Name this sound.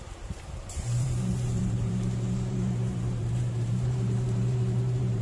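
blower fan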